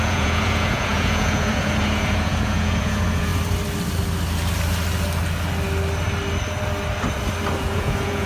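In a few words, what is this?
excavator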